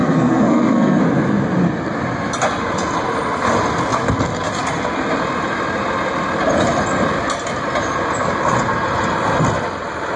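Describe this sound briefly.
Automated side-loader garbage truck with a Curbtender body working the curb: its diesel engine and hydraulic arm run steadily as the arm lifts and dumps wheeled carts, with sharp knocks of the carts banging against the arm and hopper several times.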